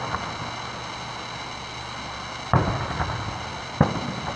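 Aerial firework shells bursting: two sharp bangs, the louder one nearly three seconds in and a second just over a second later, each trailing off in an echo.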